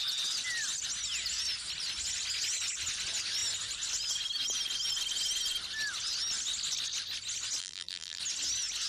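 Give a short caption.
Bird-trapping lure recording of many small birds calling at once, a dense, restless chatter of short high chirps and twitters.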